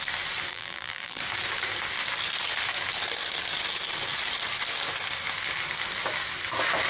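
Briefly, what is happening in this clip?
Instant noodles with egg and vegetables sizzling in a nonstick frying pan, with short clicks and scrapes of a metal fork against the pan as they are stirred.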